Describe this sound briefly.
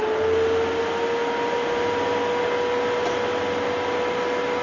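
Transmission dyno spinning up a 47RE automatic transmission.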